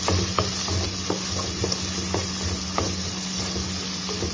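Tomato, onion and garlic sauté sizzling in oil in a nonstick pot, with a wooden spoon stirring and knocking irregularly against the pot. The tomato paste is being cooked down into the sauce base.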